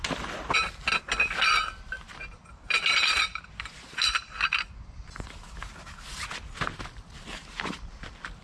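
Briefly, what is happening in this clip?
Metal poles of a folding camp cot clinking and knocking together, some strikes ringing briefly, as they are pulled from their bag and assembled, with rustling and scraping of the cot's fabric and stuff sack.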